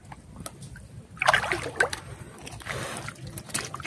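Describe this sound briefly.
Shallow river water sloshing and trickling faintly, with a handful of short splashes as hands and legs move through the water and mud while groping for clams.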